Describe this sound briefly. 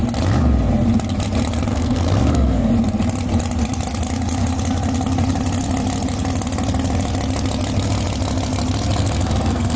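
Drag-race car V8 engine idling at the starting line, its pitch wavering now and then with small revs.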